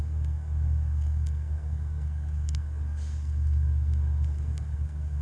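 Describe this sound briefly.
A steady low rumble, with a few faint clicks scattered through it.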